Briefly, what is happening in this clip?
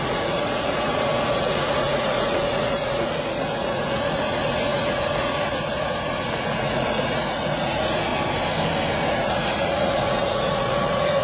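An engine-driven machine running steadily, with a constant whining tone over the engine noise.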